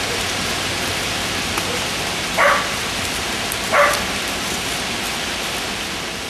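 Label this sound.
dog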